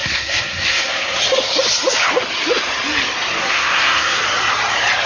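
A bird giving a quick series of about six short hooting notes, each bending in pitch, the last one lower, over a steady background hiss.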